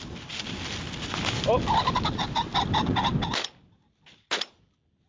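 Rooster ring-necked pheasant flushing: a rush of rapid wingbeats with its harsh, repeated cackle, which stops abruptly. About a second later comes a single sharp shotgun blast.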